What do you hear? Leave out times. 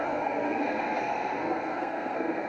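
Steady rushing wind and rolling noise on the microphone of a camera riding on a moving bicycle.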